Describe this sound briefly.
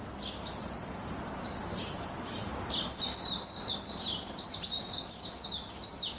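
Small songbird singing.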